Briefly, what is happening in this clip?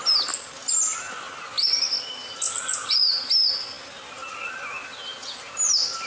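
Orange-headed thrush singing.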